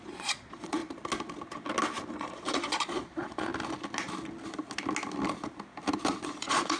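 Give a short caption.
A thin clear plastic bottle being handled and worked with wooden skewers: irregular crinkling and scraping of the plastic with many small clicks, and a few sharp, louder snaps.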